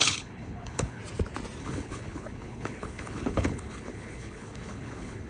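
Handling noises: a brief rustle, then scattered light taps and knocks, with a louder knock about three seconds in.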